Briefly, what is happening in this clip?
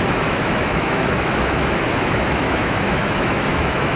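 Steady rush of a small waterfall and rapids pouring over rocks.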